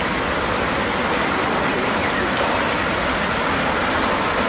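Steady rushing of water pouring through the sluices of a lock chamber during a lockage, with a low flickering rumble underneath.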